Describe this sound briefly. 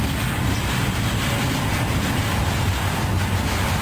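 Canadian Pacific double-stack intermodal freight train rolling past, its wheels on the rails making a steady rumble and clatter under the container well cars.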